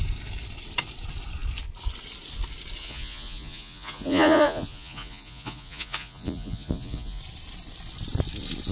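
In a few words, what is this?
water tap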